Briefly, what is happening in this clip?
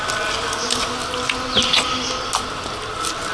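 Knife slicing through raw chicken breast on a wooden chopping board: soft, wet cutting noises, with a few sharp knocks as the blade meets the board.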